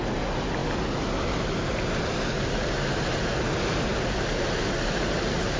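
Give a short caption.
Waterfall pouring into churning whitewater: a steady, even rushing of water.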